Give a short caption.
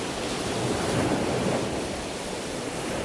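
Loud ocean waves breaking and washing ashore.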